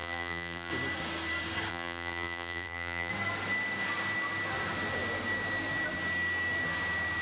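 Build-A-Bear stuffing machine's blower running steadily: a constant rushing of air with a thin steady whine, briefly dipping about two and a half seconds in.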